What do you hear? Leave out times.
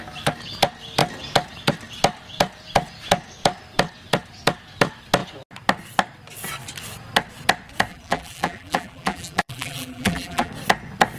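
A cleaver cutting raw pork on a wooden chopping board.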